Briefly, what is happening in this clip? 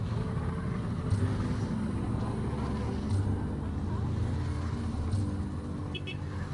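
Motorcycles riding past one after another on a wet road, their engines running steadily.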